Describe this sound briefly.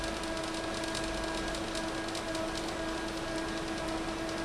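Scania K230UB city bus with a DC9 five-cylinder diesel and ZF Ecomat automatic, heard from inside the cabin.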